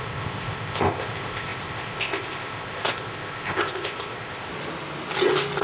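Chopped garlic sizzling in oil in a metal wok, with a couple of sharp clicks and pops. Near the end a metal spatula starts stirring and scraping the wok, and the sizzling gets louder.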